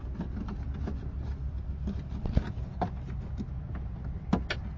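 Scattered sharp clicks and knocks of hands working plastic parts behind a Fiat Panda II headlight while handling the front position-lamp bulb holder, over a steady low rumble.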